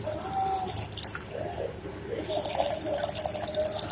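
Water pouring in a steady stream into a pressure cooker full of dal and chopped vegetables, splashing, with a wavering pitch that shifts as the cooker fills.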